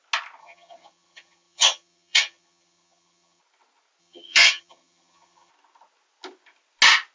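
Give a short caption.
Small magnetic balls snapping onto a block of magnetic balls: sharp clicks at irregular intervals.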